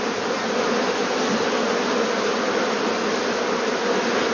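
Honeybees of a second-generation Buckfast colony buzzing from the open hive: a low, steady hum.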